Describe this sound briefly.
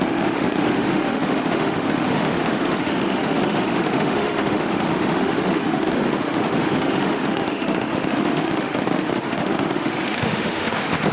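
Mascletà pyrotechnics: a dense, unbroken barrage of firecracker bangs, with whistling fireworks falling in pitch over it several times.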